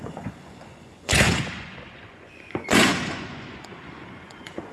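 Aerial fireworks bursting: two loud bangs about a second and a half apart, each trailing off in a long fading echo, with smaller pops and crackles scattered around them.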